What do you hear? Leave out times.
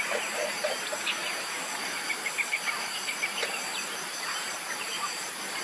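Outdoor ambience at a wood cooking fire: a steady high-pitched drone with many small crackles and clinks.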